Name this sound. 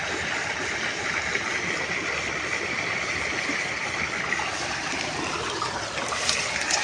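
stream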